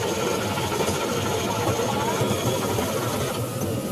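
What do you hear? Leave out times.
Fishing boat's engine running steadily under a dense hiss of splashing water and flapping small fish in the net.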